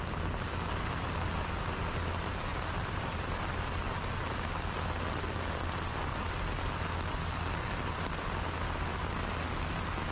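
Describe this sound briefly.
Heavy rain pouring steadily onto wet paving, an even, unbroken hiss of splashing drops.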